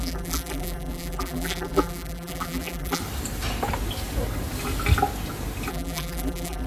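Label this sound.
clicks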